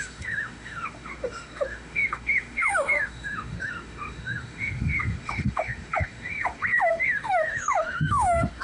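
Two-week-old Chihuahua puppy squeaking and whimpering: many short, high cries that fall in pitch, coming more often in the second half, with a few soft low bumps.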